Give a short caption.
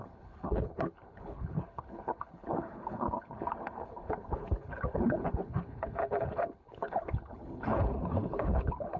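Muffled underwater water noise heard through an iPhone microphone sealed in a waterproof case: sloshing and gurgling water with many irregular thumps and knocks.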